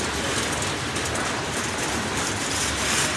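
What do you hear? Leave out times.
Freight train of covered steel coil cars rolling past close by: a steady rumble of steel wheels on rail, with faint clicks.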